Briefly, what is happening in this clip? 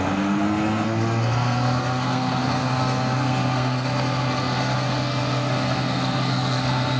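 Combine harvester's diesel engine running steadily.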